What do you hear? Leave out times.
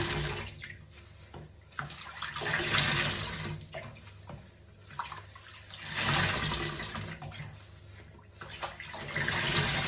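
Two large water-soaked sponges squeezed and wrung by hand over a stainless steel sink.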